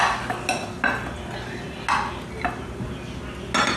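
Metal measuring cup scooping powdered sugar from a ceramic bowl, clinking and scraping against it several times. Near the end it knocks sharply on a glass measuring jug as the sugar is tipped in.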